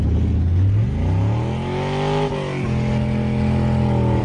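Carbureted 4.8-litre V8 with headers in a 1999 Chevy S10, heard from inside the cab while accelerating. The revs climb, drop sharply at a manual upshift a little past halfway, then pull again in the next gear.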